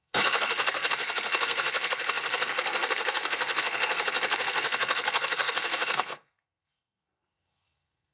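Belt-driven rope-making machine running, spinning four flax yarns on its hook to twist them into whipping twine, with a fast, even rattle. It starts abruptly about a third of a second in and stops abruptly around six seconds in.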